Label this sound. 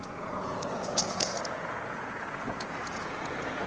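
fire truck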